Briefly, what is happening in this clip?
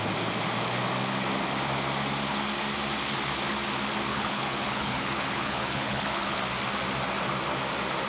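Twin-turboprop engines of a DHC-6 Twin Otter floatplane running as it taxis on the water: a steady turbine whine with propeller drone.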